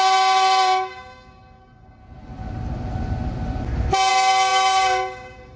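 Pakistan Railways GEU-20 diesel-electric locomotive's horn giving two blasts, each a chord of several steady notes. The first is long and stops about half a second in; the second is shorter, about four seconds in. It is the signal sounded before the train departs.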